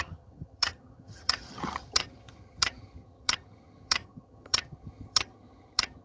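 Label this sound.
fuel pump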